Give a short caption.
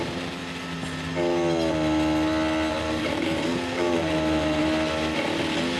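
Electric ABS hydraulic pump motor of a Jaguar XF whining while it runs the brake bleed routine. Its pitch shifts up and down in steps.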